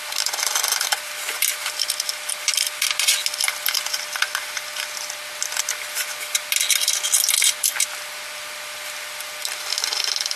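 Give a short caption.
Plastic housing and circuit boards of a Zoom 9002 multi-effects processor handled as the unit is taken apart by hand.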